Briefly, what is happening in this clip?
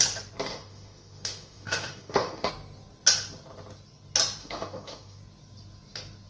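Squares of dark chocolate snapped off a bar by hand and dropped into a stainless-steel saucepan of cream: an irregular string of sharp snaps and light clicks.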